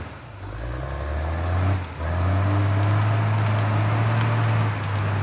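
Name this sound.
skidder engine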